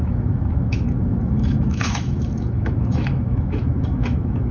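Crunchy bites and chewing of a crispy fried egg roll, with the loudest crunch about two seconds in.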